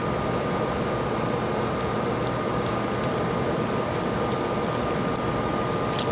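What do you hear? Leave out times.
Steady mechanical hum with a held tone, under scattered light clicks and scrapes from gloved hands handling an opened iPad mini's metal frame, plastic pry card and tools.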